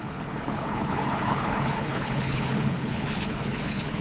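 Steady low hum inside a car's cabin, with faint chewing as a man eats a sandwich.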